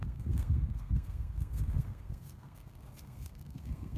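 Footsteps on dry grass and dead leaves, with a low rumble that fades about halfway through.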